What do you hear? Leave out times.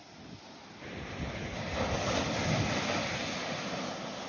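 Ocean surf breaking on a sandy beach, the wash swelling and fading with each wave, with wind on the microphone.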